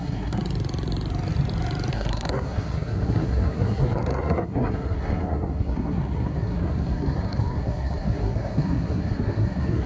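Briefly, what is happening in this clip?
Riding on a motorcycle at speed.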